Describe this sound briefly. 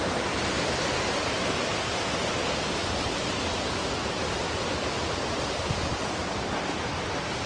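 Steady rush of water from a waterfall, slowly getting fainter.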